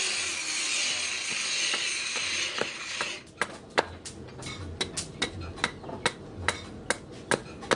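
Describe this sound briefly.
Hot steel hissing and sizzling as it is quenched in a trough of water.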